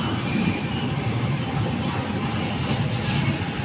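LRT-1 third-generation Kinki Sharyo light rail train pulling into a station, a steady rumble of its wheels on the rails.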